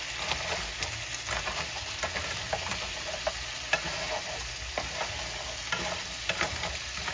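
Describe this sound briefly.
Blue crab pieces frying in a pot with a steady sizzle. Stirring adds occasional sharp knocks against the pot.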